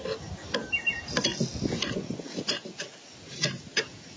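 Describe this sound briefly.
Birds chirping on and off over a steady low rushing noise.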